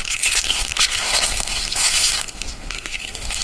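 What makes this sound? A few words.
vegetable prep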